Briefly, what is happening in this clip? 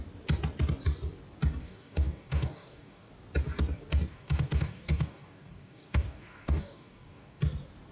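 Typing on a computer keyboard.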